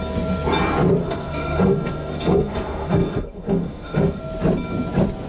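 Exhaust of a 1922 Baldwin 2-8-2 steam locomotive chuffing at low speed, about two chuffs a second, over a steady hiss of steam, as the engine is worked on the throttle.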